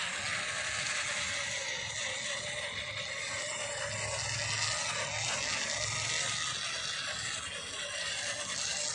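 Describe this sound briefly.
An MN99S 1:12 scale RC crawler's small electric motor and gearbox whining, the pitch wavering with throttle, along with tyre and scrape noise on dirt.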